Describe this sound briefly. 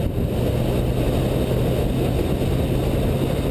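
Car engine running at speed around a racetrack, with steady wind and road noise.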